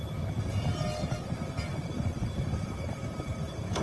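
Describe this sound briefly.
Metal lathe running with a steady low rumble.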